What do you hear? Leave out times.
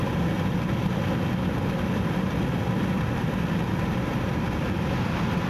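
Steady low rumble of tyres and engine heard from inside a car cabin while driving at highway speed, even and unbroken throughout.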